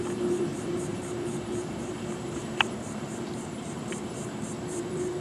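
Outdoor background of insects chirping in a high, evenly pulsing rhythm over a low steady hum, with one sharp click about two and a half seconds in.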